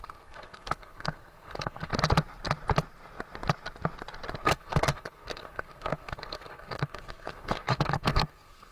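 Mountain bike ridden fast down a rough dirt trail, rattling and knocking over the bumps: irregular sharp clacks, several a second at times, over a low rumble, with the densest clatter around the middle and again near the end.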